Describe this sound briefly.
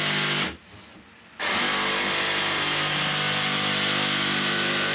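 Cordless DeWalt XR jigsaw, speed dial on 7, sawing through a waterproof flooring plank: a steady high motor whine with the blade's rapid chatter.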